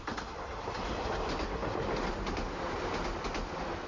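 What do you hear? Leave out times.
A train passing.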